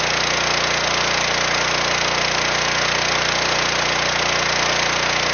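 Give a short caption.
Loncin G420 single-cylinder petrol engine driving a high-pressure washer pump, running steadily at constant speed.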